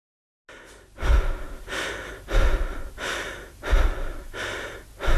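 A person breathing heavily: four hard breaths about a second and a half apart, starting about a second in, each beginning suddenly and trailing off.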